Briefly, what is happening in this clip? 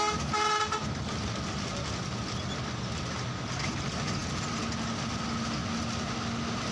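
Bus running on the road with a steady engine and road drone.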